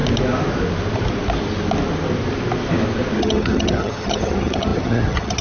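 Computer keyboard and mouse clicking in irregular single presses, with a quick run of clicks about three and a half seconds in.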